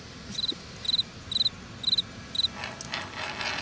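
Crickets chirping, about two short pulsed chirps a second, stopping a little before the end: the stock 'crickets' sound of an awkward silence after an unanswered question.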